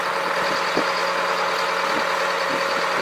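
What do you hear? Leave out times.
Jet turbine hot-air unit of a 1986 Ford D84 wing de-icer truck running with a loud, steady high whine over a lower engine drone.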